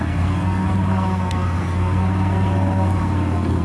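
Airboat engine and propeller droning steadily as the airboat approaches.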